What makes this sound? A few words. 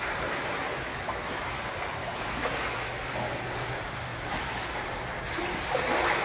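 water splashing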